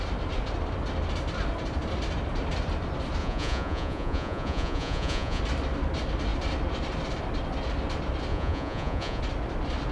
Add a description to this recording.
hum of the fan + rattle of air-conditioning grating covering the machine. dominating the atmosphere of this peaceful garden